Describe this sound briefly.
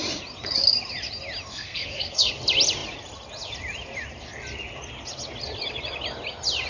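Several birds calling and chirping at once, faint: quick rising and falling whistled notes and short rapid trills overlapping one another, over a low background hiss.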